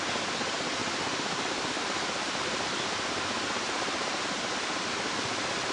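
Steady rushing of flowing river water, an even wash of noise that does not change, with a couple of faint high chirps.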